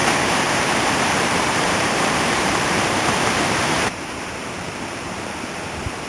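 Steady rushing noise outdoors that drops abruptly to a much quieter background about three and a half seconds in.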